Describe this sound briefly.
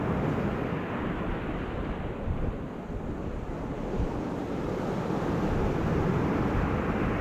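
Sea waves breaking against rocks on the shore, the wash swelling and fading in about three long surges, with wind buffeting the microphone.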